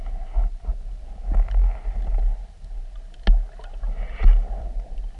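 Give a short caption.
Underwater sound picked up by a diving camera as a spearfisher moves through lake weeds: a steady low rumble of water with scattered clicks and knocks.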